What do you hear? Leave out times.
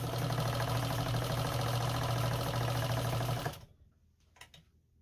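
Nelco zigzag sewing machine running at a steady speed and stitching a short straight stitch through denim: a motor hum under a fast, even clatter from the needle mechanism.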